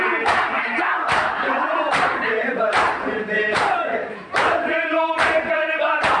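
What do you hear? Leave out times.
Congregational matam.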